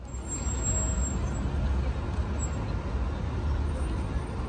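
Steady city street traffic, a continuous low rumble of passing vehicles. The sound cuts out for a moment right at the start.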